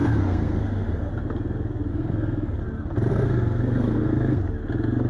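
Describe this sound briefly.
ATV engine running under throttle while riding.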